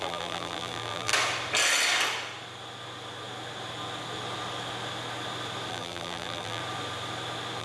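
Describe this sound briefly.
Metal clicks as the hold-down chain of a dry-cut metal saw is released.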